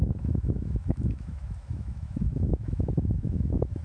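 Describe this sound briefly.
Wind buffeting the microphone outdoors: a gusty low rumble that surges and eases irregularly.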